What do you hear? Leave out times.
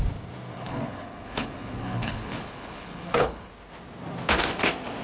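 Handling sounds from bathroom accessories and towels: scattered sharp clicks and knocks with some rustling.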